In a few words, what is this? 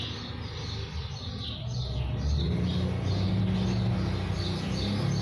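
bird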